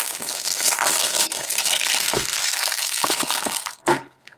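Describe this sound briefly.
A trading-card pack wrapper being torn open and crinkled, with small taps and clicks of cards and packs handled on a table.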